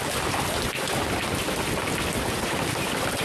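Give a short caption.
Steady outdoor wind-and-water noise at the lough shore: an even rushing hiss with scattered faint ticks.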